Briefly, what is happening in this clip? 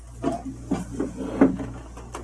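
Clicks, knocks and scrapes of a flat-screen TV's metal mounting rails being hooked onto a swing-arm wall bracket.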